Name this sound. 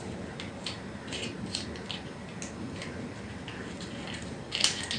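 paper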